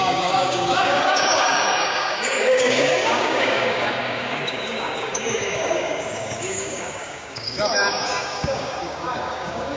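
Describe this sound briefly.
Futsal ball being kicked and bouncing on a hard indoor court, with players shouting during play, all echoing in a large hall.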